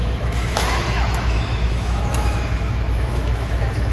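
Badminton rackets striking a shuttlecock in a doubles rally: three sharp smacks within the first two and a half seconds, over a steady low hum.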